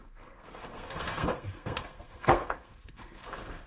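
Scuffing, scraping and rustling of people clambering over rock, with one sharp knock about two and a half seconds in.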